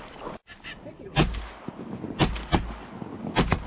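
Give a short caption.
Shotgun blasts in a quick volley.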